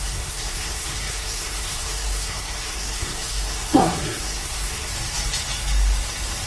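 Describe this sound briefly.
Finely diced onion and bell pepper sizzling gently in olive oil in a cast-iron skillet, sautéing until translucent, as a sofrito. A wooden spoon scrapes and taps against the pan now and then as it is stirred.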